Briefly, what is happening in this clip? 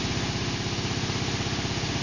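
Maize polisher running steadily while it processes maize, a constant, unchanging machine drone.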